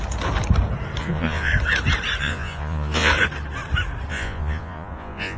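A mini pig grunting and squeaking in short, quickly repeated bursts, with a louder rough call about two and a half seconds in.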